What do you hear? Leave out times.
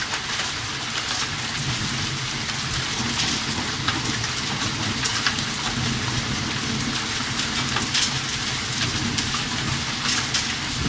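Hailstorm: heavy rain mixed with hail pelting a garden, a steady dense hiss full of sharp ticks of single stones striking.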